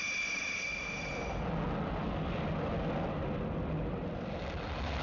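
Dassault Rafale fighter's twin M88 turbofan engines: a high, steady whine as the jet taxis, then, after a cut one and a half seconds in, the deep, dense engine noise of a Rafale taking off and climbing away.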